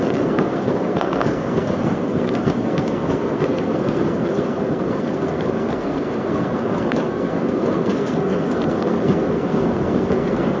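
Steady cabin noise of an Airbus A320 rolling along the runway after landing: engine and wheel-rolling rumble with light rattles, and a sharp click about a second in and another near the middle.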